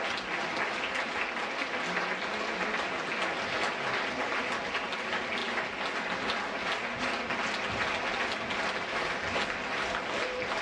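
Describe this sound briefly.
Audience applauding steadily after a concert performance, many hands clapping in a dense, even patter.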